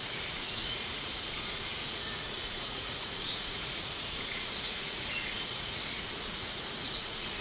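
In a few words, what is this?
animal chirp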